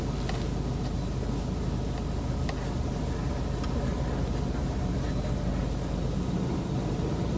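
Steady low rumble inside a car stopped and creeping in traffic, with a few faint ticks.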